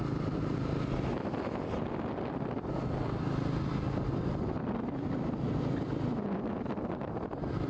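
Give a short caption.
Motorcycle engine running at road speed, a steady drone with wind rush on the microphone.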